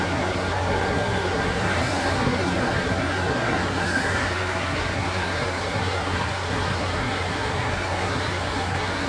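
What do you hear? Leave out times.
Bus under way heard from inside the passenger cabin: a steady low engine and road drone with a faint, steady high whine over it.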